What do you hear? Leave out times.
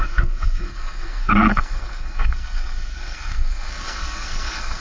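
Snowboard scraping and carving over packed snow at speed, with wind rumbling on the microphone and scattered clicks of the board chattering.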